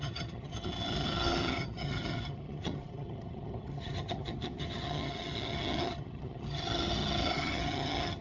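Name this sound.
bench grinder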